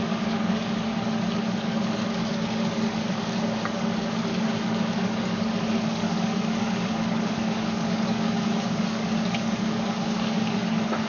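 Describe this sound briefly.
A steady motor hum from a kitchen exhaust fan, with chicken wings sizzling in a wok underneath.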